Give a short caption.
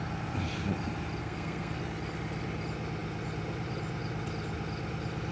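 Bucket truck engine idling steadily, keeping the boom's hydraulics running.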